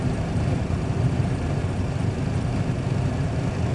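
Boeing 737 Classic flight simulator's engine and runway sound during the takeoff roll at takeoff thrust: a steady deep rumble with an even hiss above it.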